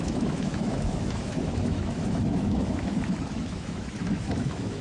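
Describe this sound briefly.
Steady rain falling.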